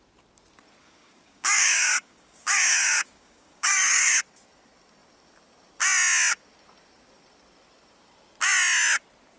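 Hooded crow cawing five times, each caw loud, about half a second long and dropping slightly in pitch, with uneven gaps between them.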